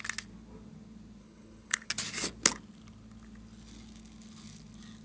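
Small plastic jar being handled and opened, giving short scratchy clicks and rustles, loudest in a cluster about two seconds in. Then a faint hiss as small foam beads pour out of the jar onto slime.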